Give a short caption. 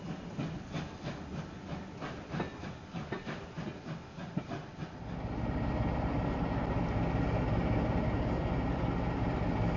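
Steam train running.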